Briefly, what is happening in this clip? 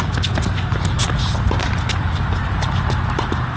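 Tennis rally on a hard court: sharp pops of the racket striking the ball and the ball bouncing, with shoes scuffing on the court surface between shots.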